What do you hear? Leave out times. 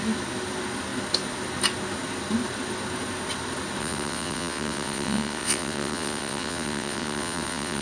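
Steady mechanical hum of a fan or air conditioner, with faint wet clicks of grapes being chewed and a few short closed-mouth hums.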